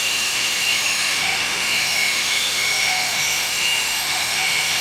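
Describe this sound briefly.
Table saw ripping a thin wooden strip lengthwise, the blade cutting steadily and without a break.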